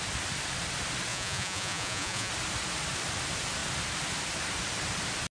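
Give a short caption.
Water rushing over a barrage spillway, tumbling white down the concrete below the sluice gates.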